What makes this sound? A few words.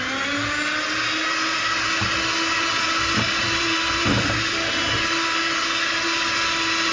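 hand mixer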